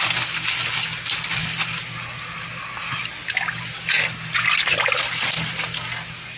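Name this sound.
water splashing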